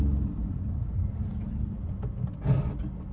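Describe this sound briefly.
Hyundai Eon car running.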